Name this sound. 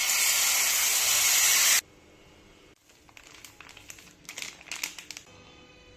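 plastic packet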